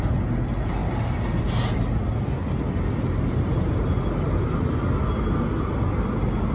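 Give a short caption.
Freight train of loaded car-carrier wagons rolling slowly through a station, a steady rumble of wheels on rail with a few sharp clicks from the wagons' wheels and couplings.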